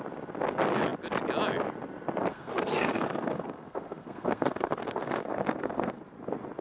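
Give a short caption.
Wind buffeting the camera microphone on a moving Honda Super Cub 110 as it pulls away from a stop, its small single-cylinder engine running under the gusting noise.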